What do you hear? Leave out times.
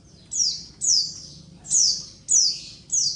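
Female white-eye (pleci) calling noisily for a male.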